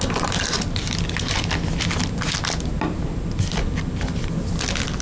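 Foil-wrapped trading card packs crinkling and rustling as they are pulled out of a cardboard hobby box and stacked on a table, with scattered sharp crackles and taps. It goes quieter for about a second and a half past the middle.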